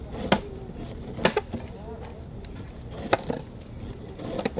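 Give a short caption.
Large chef's knife cutting the rind off a whole pineapple in downward strokes.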